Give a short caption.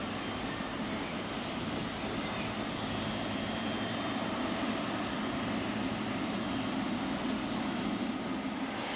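Jet engines of a taxiing twin-engine Boeing 777 airliner at taxi power, a steady rumble and hiss.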